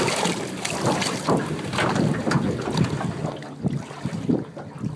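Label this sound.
shark splashing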